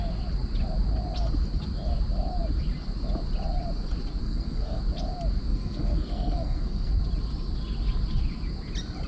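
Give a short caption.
Outdoor bird ambience.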